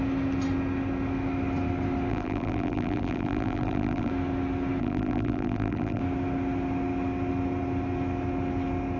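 Steady hum of a container ship's onboard machinery while under way: a constant low drone with several steady tones on top, the higher tones dropping away near the end.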